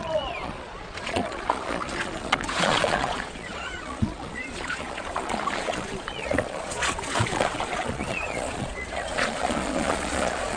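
Wooden oars of a wooden rowboat dipping and splashing in the water, a stroke every couple of seconds, with indistinct voices in the background.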